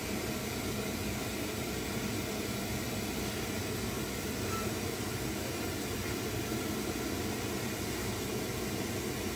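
A lit flameworking (lampwork) torch burning with a steady rushing hiss and rumble.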